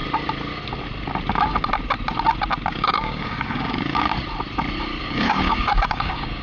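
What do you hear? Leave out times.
KTM enduro dirt bike engine running on a rough trail, its note rising and falling with the throttle. Many short knocks and rattles of the bike over rocks and roots.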